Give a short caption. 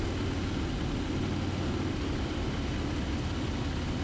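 2009 Harley-Davidson Cross Bones' Twin Cam 96 V-twin engine running steadily at road speed, mixed with wind and road noise. Its note gradually falls as the bike slows.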